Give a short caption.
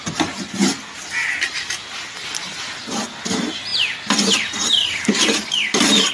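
A pad dabbing and wiping Fevicol adhesive onto the freezer's copper cooling coil.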